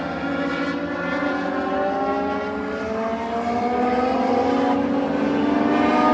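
A pack of Legends race cars, their Yamaha motorcycle engines running hard, with several engine notes overlapping. The pitch rises from about halfway as the cars accelerate, and the sound grows louder toward the end as the pack comes closer.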